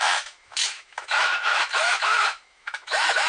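Arsenal DA-18AH 18 V cordless drill-driver run in a series of short bursts on repeated trigger pulls, its whine rising and falling as it speeds up and slows down. It runs properly on a replacement 18 V motor from another drill, with the pinion gear swapped over.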